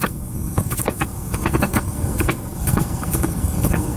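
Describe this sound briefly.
A chef's knife slicing garlic cloves on a wooden chopping board.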